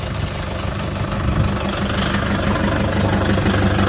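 A motor running steadily with a low, rapidly pulsing hum.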